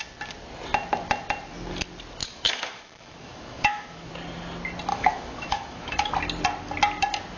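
A stirring stick clicking and tapping against the inside of a glass jar as lime powder is stirred into vinegar: irregular sharp clicks, some ringing briefly, coming in quick runs.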